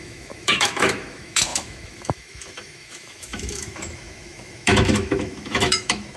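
Hand tools clicking and clanking on metal in short irregular bursts, the longest about two-thirds of the way through: a wrench working at a rusted air-tank fitting.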